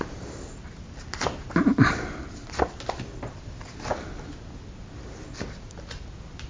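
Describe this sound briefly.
Tarot cards being handled and laid out on a cloth-covered table: a few soft slaps and rustles of cards.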